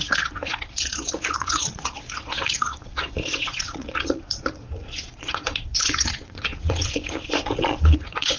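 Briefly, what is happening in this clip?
Close-miked wet, sticky chewing of spicy braised beef feet, with many small irregular clicks and squelches.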